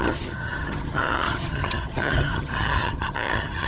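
A man breathing hard in heavy, gasping breaths, about one a second, out of breath and trembling with excitement after landing a fish. A steady low rumble runs underneath.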